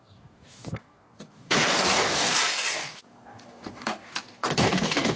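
A hockey shot gives a sharp click, and about a second later glass shatters in a loud crash lasting about a second and a half. Near the end comes another loud crash as a pogo stick and a small metal table tip over.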